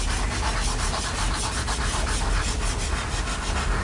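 Pastel being rubbed back and forth on drawing paper on an easel to colour in a drawing, in rapid scratchy strokes, several a second.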